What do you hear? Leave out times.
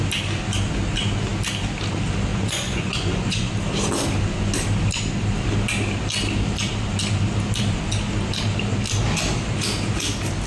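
Close-miked eating sounds: chewing a spicy salmon and papaya salad.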